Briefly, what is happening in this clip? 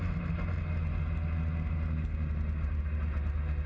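Motorcycle engine running at low revs as the bike rolls slowly at pit-lane speed, heard from a camera mounted on the bike itself.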